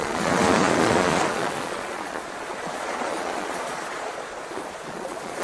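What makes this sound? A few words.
ocean waves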